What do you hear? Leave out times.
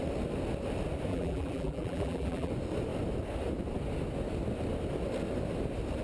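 Street luge's wheels rolling fast down an asphalt road, a steady, dull road rumble mixed with the rush of wind at speed.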